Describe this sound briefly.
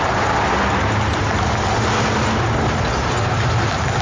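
Melbourne B2-class articulated tram running past across a street junction over a steady low rumble of city traffic.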